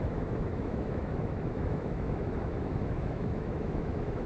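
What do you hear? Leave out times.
Steady wind rush and tyre and road noise from a car driving at highway speed, heard through a microphone mounted outside on the car's body.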